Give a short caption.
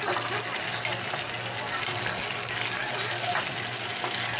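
Chunks of chicken, potato and vegetables being stirred in a pot of curry, sizzling steadily, with a few sharp knocks of the utensil against the pot.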